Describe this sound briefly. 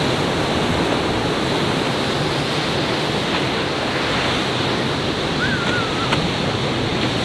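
Ocean waves breaking and washing ashore, a steady rush of white water with wind on the microphone.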